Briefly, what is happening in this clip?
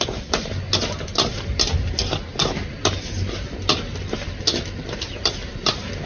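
A utensil stirring food in a pan.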